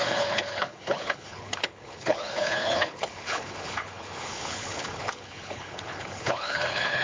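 Electric sheet winch on a Jeanneau Sun Odyssey 449 running in three short bursts as it winds in the genoa sheet to unfurl the genoa. Each time the motor whine rises quickly to a steady pitch. Between the bursts come clicks and knocks.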